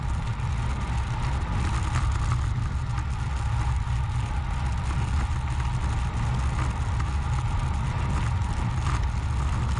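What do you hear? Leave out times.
Steady wind rush buffeting the microphone while riding a road bike at speed.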